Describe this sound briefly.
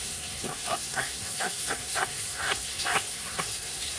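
A high cackling laugh.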